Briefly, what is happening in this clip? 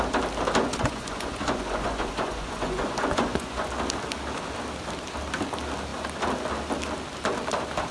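Rain falling in a forest, with many separate drops striking close by as sharp taps.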